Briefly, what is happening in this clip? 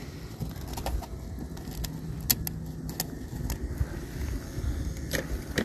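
Handling noises from clearing a garden railroad platform: scattered small clicks as model accessories such as plastic barrels are picked up, and light rustling of dry leaves.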